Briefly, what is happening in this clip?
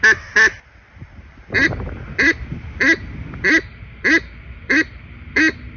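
Duck call blown close by: a quick run of short quacking notes.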